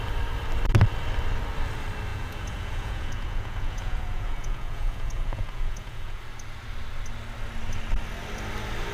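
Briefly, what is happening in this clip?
Motor scooter engine running under heavy wind rumble on the microphone.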